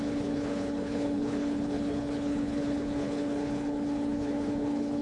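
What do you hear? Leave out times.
Walinga Ultra-Lite feed trailer's High Output Auger system running as it unloads bulk feed.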